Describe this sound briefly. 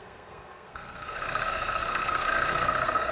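Swept-back-grind bowl gouge taking a light cut on a spinning Bradford pear bowl on a wood lathe.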